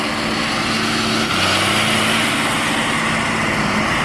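Diesel engine of a John Deere farm tractor running close by as it drives through snow. The engine picks up revs and gets a little louder about one and a half seconds in.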